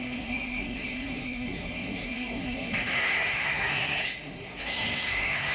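Bench grinder motor running with a steady hum. About two and a half seconds in, a metal motorcycle mudguard is pressed against the spinning wire brush wheel, and a harsh scraping hiss rises over the hum as rust is brushed off. The hiss comes in two stretches with a brief break between them.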